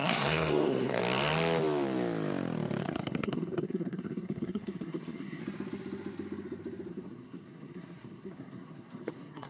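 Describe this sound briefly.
WPB 125 pit bike's single-cylinder four-stroke engine running.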